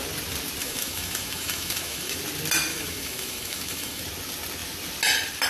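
A pan of vegetables and crushed Maggi noodles sizzling gently over the gas flame. A sharp clink a little under three seconds in and two louder clinks near the end, as a metal spoon knocks against the bowl and pan while mashed potato is tipped in.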